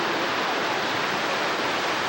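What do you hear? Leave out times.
A small waterfall cascading over a rock ledge: a steady, even rush of water.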